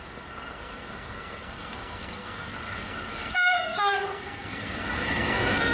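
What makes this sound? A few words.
train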